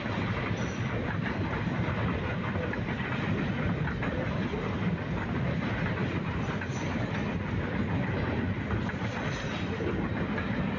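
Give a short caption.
Container freight train passing through at speed, a loud, steady rolling noise of the wagons' wheels on the rails, with a few brief high-pitched squeaks.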